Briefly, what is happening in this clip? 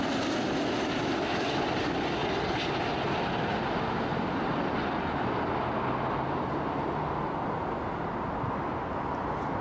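Boeing 777-200's twin Rolls-Royce Trent 800 turbofans on final approach with gear down.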